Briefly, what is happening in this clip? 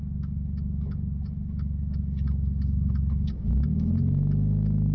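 Straight-piped Dodge Dart's exhaust: the engine note drops as the car slows, settles into a low steady drone with light regular ticking over it.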